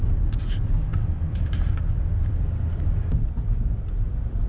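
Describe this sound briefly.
Steady low road and engine rumble of a car, heard from inside the cabin while driving.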